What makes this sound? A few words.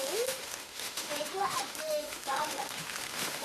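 wrapping paper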